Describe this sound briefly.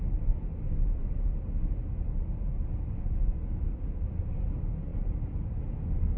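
Steady road and tyre noise heard inside a car cruising at highway speed, a low rumble that stays even throughout.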